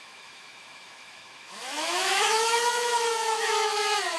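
Camera drone taking off: its motors spin up nearly two seconds in, a rising multi-tone whine over a rush of propeller air that levels off and dips briefly in pitch near the end as the throttle changes.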